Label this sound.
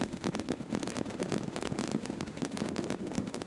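walking noise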